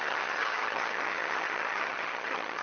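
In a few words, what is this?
audience applause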